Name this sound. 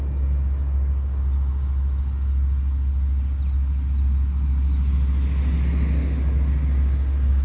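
freight train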